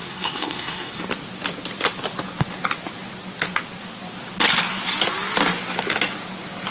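Light plastic clicks and taps of hands handling a gaming laptop's case and keyboard deck, scattered irregularly, with one louder click a little past halfway.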